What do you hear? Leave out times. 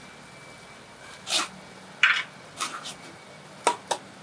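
Metal ladle scraping and clinking against a wok as giant river prawns in curry sauce are stirred, over a steady low sizzle.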